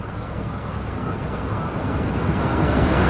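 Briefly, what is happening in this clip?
Pickup truck driving over and past at road level.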